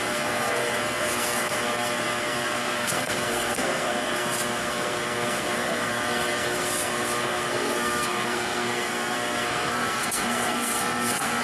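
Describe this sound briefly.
Steady electrical hum made of several held tones, with a few faint clicks and knocks scattered through it.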